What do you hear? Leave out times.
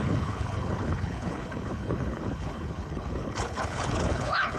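Motor scooter engine running steadily while riding a dirt road, with wind rushing over the microphone.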